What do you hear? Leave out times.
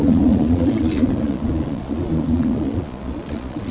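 Dogs wrestling and tugging at a blanket on gravel, with scuffling and light ticks of paws and bodies.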